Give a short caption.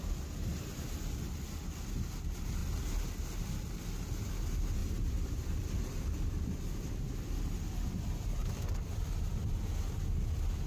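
Heavy rain on a moving car and its tyres hissing on the wet road, heard from inside the car as a loud, steady rushing noise over a deep rumble, with a few brief sharp ticks.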